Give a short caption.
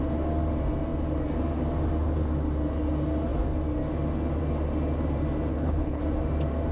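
Bobcat E50 mini excavator's diesel engine running steadily under load while digging.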